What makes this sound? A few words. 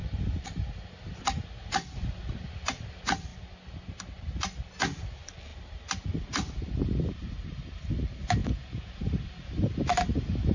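rooster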